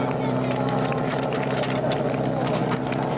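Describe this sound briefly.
Portable fire pump's engine running hard under load.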